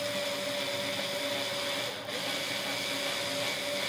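Small cordless electric screwdriver running steadily with an even whine as it drives a corner screw that fastens a security camera to its back box. The sound dips briefly about halfway through.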